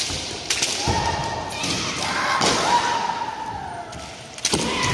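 Kendo sparring: repeated sharp cracks of bamboo shinai strikes and thuds of stamping feet on a wooden floor, mixed with drawn-out kiai shouts from several players.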